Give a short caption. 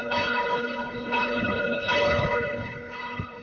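Church bells ringing.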